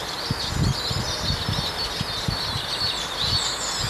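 Small songbirds chirping and twittering continuously in woodland, with a few soft, irregular low thumps underneath.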